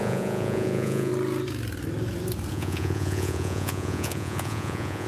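1981 Peugeot 604's 2.3-litre four-cylinder turbodiesel running with the hood open; its revs fall about one and a half seconds in and settle to a steady idle.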